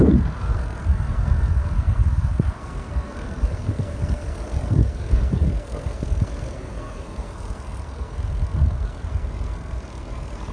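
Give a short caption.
Wind buffeting a phone's microphone on a moving bicycle, a gusty rumble.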